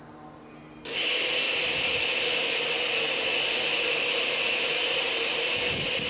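A motor-driven appliance running steadily, a loud whirr with a hiss. It switches on suddenly about a second in and cuts off near the end.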